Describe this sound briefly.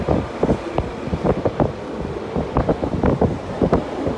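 Wind rushing in through an open train window, buffeting the microphone in many irregular thumps over the steady running noise of the train.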